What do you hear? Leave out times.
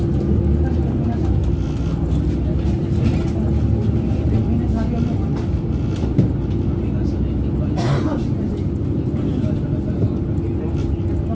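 A city bus in motion, heard from inside the passenger cabin: steady engine and road noise with a constant hum.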